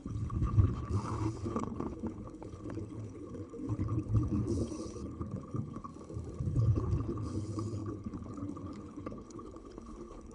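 Scuba regulator breathing heard underwater: three breaths about three seconds apart, each a short hiss with a surge of rumbling exhaled bubbles.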